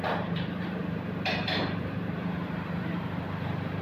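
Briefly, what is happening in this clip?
Steady mechanical hum of commercial-kitchen equipment, with a few short clinks of a metal ladle against a plate and pan.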